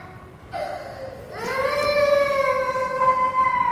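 A small child crying out: a short cry under a second in, then one long held wail from about one and a half seconds in, its pitch sagging slightly.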